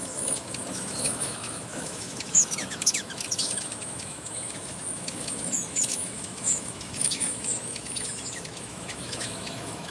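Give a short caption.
A crowd of hummingbirds at a feeder, giving many quick, sharp high chips and chitters in irregular flurries over a steady thin high-pitched hum.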